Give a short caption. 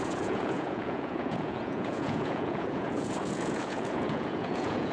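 A continuous barrage of fireworks going off across a town, with dense crackling and many overlapping bangs. Whistling fireworks shriek and fall in pitch several times.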